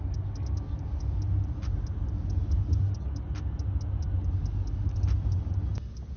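Loud, steady low rumble of a moving passenger van heard from inside its cabin: road and engine noise, easing a little near the end.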